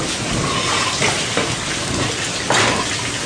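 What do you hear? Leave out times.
Fish-cutting knife knocking and clattering against a plastic cutting board and stainless-steel counter while a large fish is butchered: irregular sharp knocks and metallic clinks over a steady low hum.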